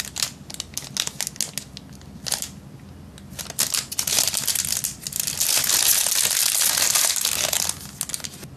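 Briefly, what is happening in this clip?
Thin clear plastic packet crinkling as it is handled and opened.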